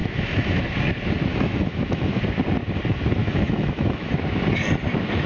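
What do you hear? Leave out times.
Open-top classic Chevrolet driving along, with steady engine, road and wind noise.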